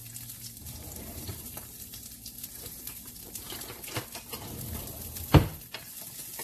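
Chopped onion sizzling in a little hot oil in a nonstick sauté pan, with one loud knock near the end as a wooden spatula strikes the pan.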